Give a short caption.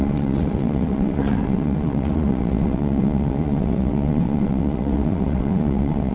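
A steady droning hum, with about ten faint, short metallic clicks scattered over it as needle-nose pliers work old heli-coil thread inserts out of the radiator's bolt holes.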